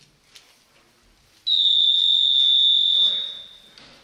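A single long whistle blast: one steady high note starting a little under two seconds in, held for about a second and a half and then fading. It is typical of the timekeeper's whistle that ends a kendo demonstration bout when time is up.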